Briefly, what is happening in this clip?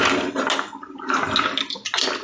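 Mussel shells clattering and scraping against each other and the pan as a wooden spatula stirs them through simmering broth.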